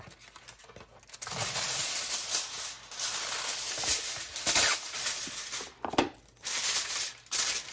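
Aluminium foil rustling and crinkling as a sheet is pulled off the roll and pressed and folded down over a metal sheet pan. The crackling starts about a second in and goes on in uneven bursts, with a short lull near the end.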